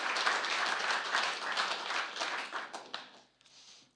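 Congregation applauding, the clapping fading away about three seconds in.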